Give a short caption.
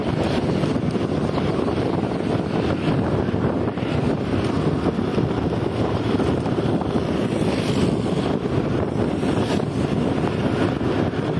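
Steady wind rush on the microphone mixed with the road and engine noise of a moving vehicle, loud and unbroken throughout.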